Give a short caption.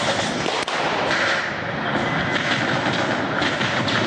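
Pyrotechnic battle effects going off among radio-controlled model tanks.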